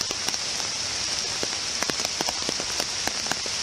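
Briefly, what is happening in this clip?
Steady rain falling on trees, grass and a wet path: an even hiss with many separate drop hits.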